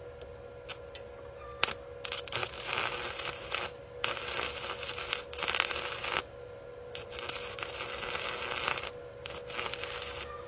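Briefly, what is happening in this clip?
Stick arc welding with a Power Fist 110 inverter welder: the electrode's arc crackling and spitting, with short breaks, while tacking steel.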